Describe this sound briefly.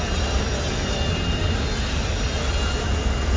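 High-pressure washer running steadily: a low rumbling drone with a thin high whine on top.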